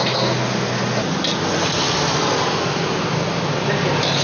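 Kailan stir-fry sizzling in a wok over a lit gas burner, a steady hiss with a low hum beneath it. A few sharp clinks of the metal ladle against the wok come about one and a half seconds in and near the end.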